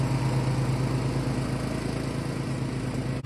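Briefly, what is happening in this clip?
Toro TimeCutter zero-turn mower with a freshly swapped-in Kohler 19 hp, 597 cc engine, running at a steady speed while it is driven. It grows quieter and louder again as the mower moves off across the lawn and comes back. The engine runs really good after the swap.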